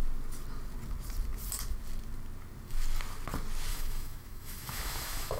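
A few light clicks and taps of trading cards and hard plastic card holders being handled and set down on a table, over a steady low hum.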